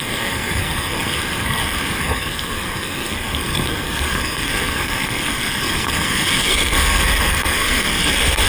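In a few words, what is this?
river rapids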